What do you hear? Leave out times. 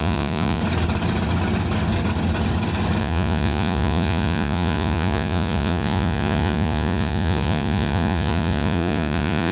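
Fox-body Ford Mustang drag car with a loud, lumpy idle.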